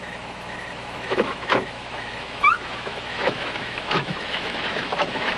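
Car sounds: a steady low hum with a few scattered knocks and clicks, as of a car stopping and its door being opened, and a brief chirp about two and a half seconds in.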